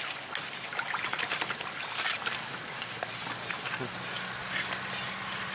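African wild dogs drinking and stepping about in wet mud: faint, irregular wet clicks and patters, with a sharper click about half a second in. A faint low hum joins about four seconds in.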